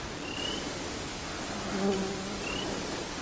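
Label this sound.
insect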